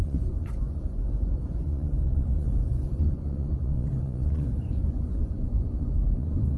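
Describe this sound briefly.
Uneven low rumble of wind on the microphone.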